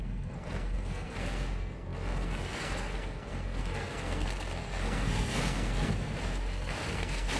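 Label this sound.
rain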